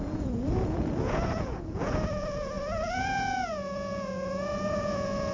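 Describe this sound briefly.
A 5-inch FPV quadcopter's brushless motors whining, the pitch rising and falling with the throttle.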